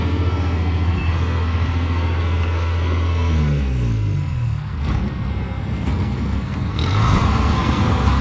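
Kubota DC-70 combine harvester's diesel engine running steadily at high revs. About three seconds in, the pitch slides down as the revs drop, and it runs lower and quieter for a few seconds before revving back up near the end.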